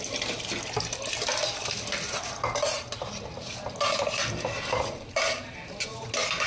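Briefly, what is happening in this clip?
Soaked rice being scooped with a metal spatula from a bowl into a large aluminium pot of hot chicken stock.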